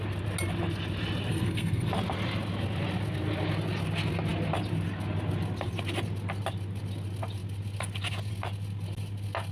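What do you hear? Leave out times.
Kitchen knife cutting salted squid on a wooden cutting board: irregular sharp knocks of the blade striking the board, over a steady low hum.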